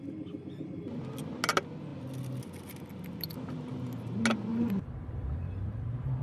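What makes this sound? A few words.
power tool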